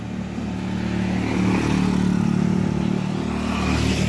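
A motorcycle passing by on the road, its engine note growing louder to a peak about two seconds in and then fading.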